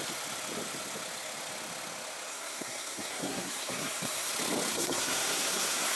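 Honda D17 1.7-litre four-cylinder engine of a 2001 Acura EL idling, with a steady hiss over it. The hiss drops off suddenly near the end.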